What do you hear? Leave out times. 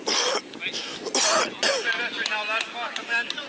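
Two loud coughs close to the microphone.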